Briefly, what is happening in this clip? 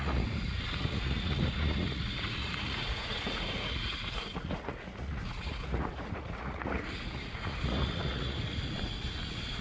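Wind buffeting the microphone of a mountain bike's camera on a dirt singletrack ride, with knobby tyres rolling over dirt and loose stones. A high buzz runs underneath and drops out a few times.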